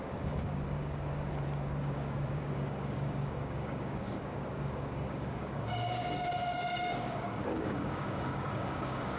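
ES1 Lastochka (Siemens Desiro RUS) electric train approaching with a low steady rumble, then sounding one steady horn blast of about a second and a half, a little past halfway. A short knock follows just after the horn.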